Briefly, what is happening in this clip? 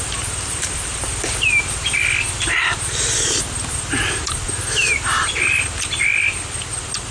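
Birds chirping and a steady high-pitched insect trill, with frequent sharp clicks and smacks of a person chewing langsat fruit.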